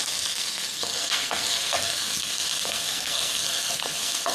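Chopped onions, green chillies and spices sizzling in hot oil in a nonstick wok, stirred with a wooden spatula that scrapes and clicks against the pan a few times. The onions are being fried toward golden brown.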